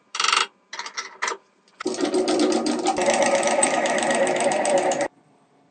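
Sharp metal taps and clicks from handling and tapping a machine vise into position on a mill table, followed by a rapid, steady mechanical rattle lasting about three seconds that cuts off suddenly.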